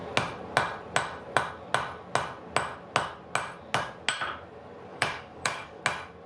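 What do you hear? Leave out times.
Blacksmith's hand hammer striking a glowing billet of wrought iron and medium-carbon steel on the anvil, forge welding the two together.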